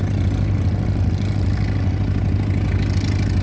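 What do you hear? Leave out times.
A nearby engine running steadily at constant speed, a low even hum that does not change.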